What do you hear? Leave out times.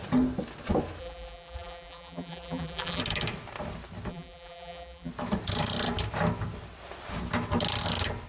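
Ratchet and socket clicking in short runs.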